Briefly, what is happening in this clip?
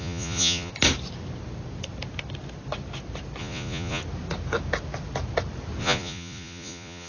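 Glossy slime being pulled and peeled out of plastic cases by hand: short spells of sticky crackling and squishing.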